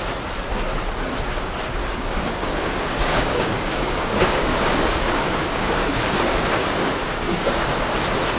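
Sea water washing in waves, with wind: a steady hiss that swells briefly a few times.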